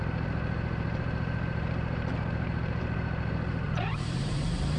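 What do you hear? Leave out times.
Wood-Mizer LT40 bandsaw mill's engine running steadily, with a whine that slowly creeps up in pitch.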